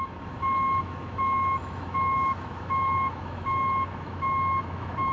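Excavator's reversing alarm beeping seven times, evenly about three-quarters of a second apart, each beep a single steady tone, over steady engine noise.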